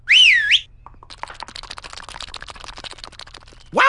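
A short, high whistle that wavers down and up in pitch, followed by about three seconds of faint, rapid, even clicking.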